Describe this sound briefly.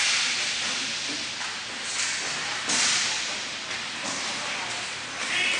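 Roller hockey play.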